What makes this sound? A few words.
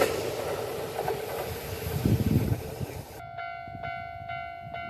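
train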